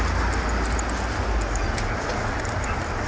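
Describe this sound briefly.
Street traffic noise with a steady low rumble throughout.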